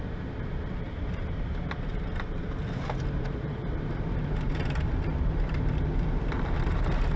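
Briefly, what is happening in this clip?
Vehicle cabin noise while driving on a dirt road: engine and tyre rumble on the loose surface, with a few sharp rattles and knocks from the cab.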